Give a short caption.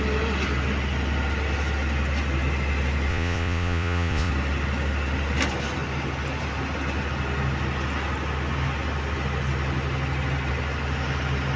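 Truck diesel engine and road noise heard from inside the cab while cruising along a highway: a steady low drone.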